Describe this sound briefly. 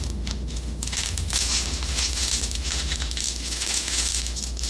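Fresh lemongrass stalks being bent, folded and knotted by hand, giving scattered soft crackles and rustles of the fibrous leaves, with a low hum underneath.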